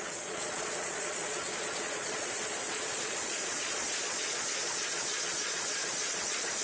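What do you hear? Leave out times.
Sheet-fed printing press running steadily.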